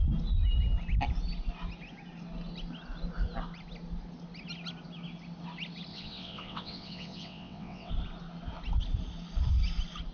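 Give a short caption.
Geese and goslings calling now and then, with scattered soft peeps and a few short hissing noises.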